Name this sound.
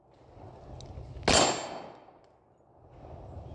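pistol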